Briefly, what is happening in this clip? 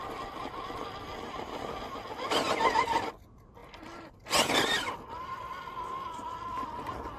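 Small RC rock crawler's electric motor and gears whining steadily as it crawls a rock line.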